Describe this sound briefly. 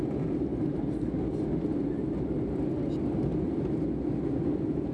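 Steady cabin noise of an Airbus A320-212 in flight: the constant deep rush of airflow and its CFM56 engines, heard through the cabin and unchanging throughout.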